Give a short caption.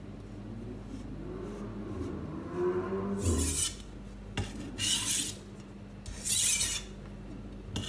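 A carbon-steel gyuto blade scraping across a wet whetstone in sharpening strokes.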